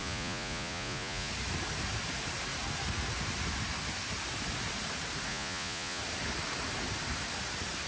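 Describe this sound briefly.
Rushing water of a river at a waterfall: a steady, even rush with no breaks.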